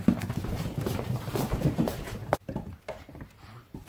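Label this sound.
puppy paws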